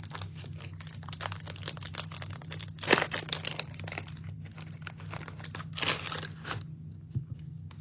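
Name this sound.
plastic wrap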